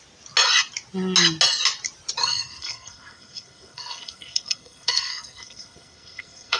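Spoons clinking and scraping against a shared dinner plate as a meal is eaten, in a series of sharp, irregular clicks, the loudest in the first two seconds and one more near the end.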